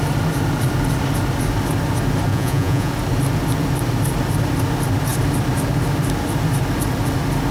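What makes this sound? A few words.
paintbrush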